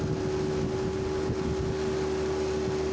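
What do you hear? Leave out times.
Honda four-stroke outboard motor running at a steady pitch as the boat travels under way, with wind on the microphone.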